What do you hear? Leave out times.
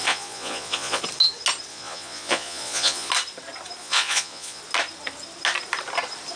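Wet scrubbing and soft sloshing of soapy water as a moka pot part is rubbed by hand in a plastic tub.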